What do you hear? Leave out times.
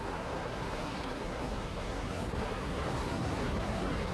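Steady rushing of surf breaking on a shore, mixed with wind, swelling and easing slowly.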